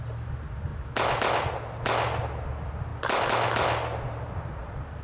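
Airsoft gun shots: six sharp cracks, each ringing on briefly. Three come about a second in, then a quick burst of three about three seconds in.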